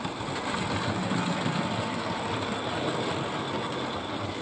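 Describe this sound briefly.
Hornby Dublo model trains running on 3-rail track: the steady whirr of the locomotive's electric motor and the rattle of wheels on the rails.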